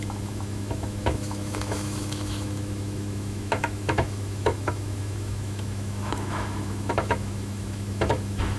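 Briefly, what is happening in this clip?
Scattered faint clicks and ticks of a soldering iron tip and solder wire working along the pins of a surface-mount chip, dragging out solder bridges, over a steady low hum.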